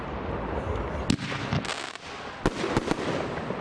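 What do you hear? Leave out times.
Fireworks display: aerial shells bursting with sharp bangs, about ten of them in quick clusters, over a continuous rushing background of the show.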